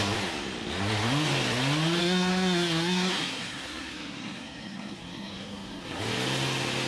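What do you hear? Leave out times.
Husqvarna chainsaw idling between short revs.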